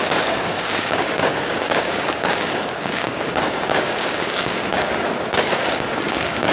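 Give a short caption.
Fireworks and firecrackers going off all over a city: a dense, unbroken din of bangs.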